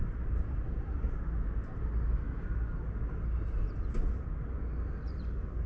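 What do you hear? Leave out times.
Outdoor city ambience: a steady low rumble with scattered short, high bird chirps throughout.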